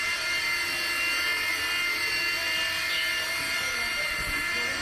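E-flite Blade mSR micro RC helicopter in flight: a steady, high-pitched whine from its small electric motors and spinning rotor blades.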